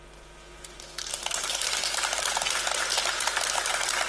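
Audience applauding, fairly faint, starting about half a second in after a near-quiet moment: many hands clapping at once.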